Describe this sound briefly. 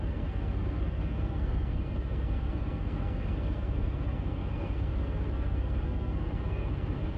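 Twin Maybach MD650 diesel engines of the Class 42 Warship diesel-hydraulic locomotive D821 'Greyhound' running as it moves slowly towards the listener: a steady, many-toned engine drone.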